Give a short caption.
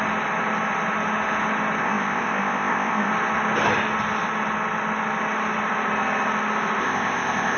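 Diesel engine of a Doosan 500LCV excavator running steadily at idle, with a steady hum.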